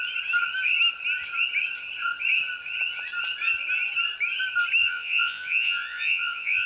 At dusk, the Coqui frogs — an invasive species from Pure Rico — begin peeping. It’s the males who make this sound. They make a low ‘CO’ then a high pitched ‘QUI!’ at a fairly earsplitting volume (>100dB). The ‘CO’ means, “Hey other frog dudes, stay away, this is my turf” and the ‘QUI’ means, “Heyyyy ladies….” Recorded in MS stereo using an android phone and a zoom AM7 USB microphone / preamp.
9 June 2022, 20:00